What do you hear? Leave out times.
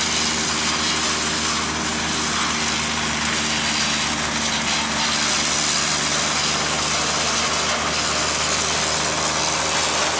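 Diesel engine of a double-inlet wood crusher running steadily under load while branches are fed in and shredded, a rough grinding, crackling noise over the engine's steady hum.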